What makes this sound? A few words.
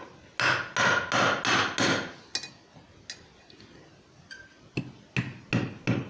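wood on anvil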